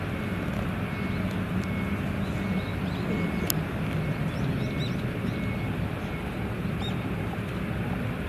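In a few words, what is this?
jet aircraft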